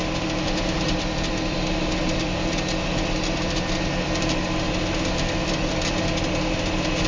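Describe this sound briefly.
John Deere 8320 tractor's six-cylinder diesel engine running steadily while pulling a disc harrow through a field, heard from inside the cab.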